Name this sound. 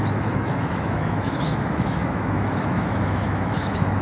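birds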